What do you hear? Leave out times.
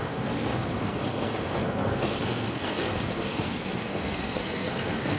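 JR Kansai Main Line freight train of container wagons rolling past.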